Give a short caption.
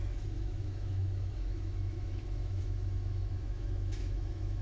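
Steady low rumble and hum of running machinery or traffic.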